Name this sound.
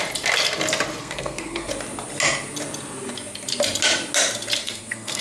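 toilet cistern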